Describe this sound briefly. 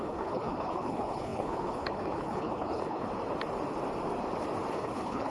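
Steady rush of a mountain trout stream.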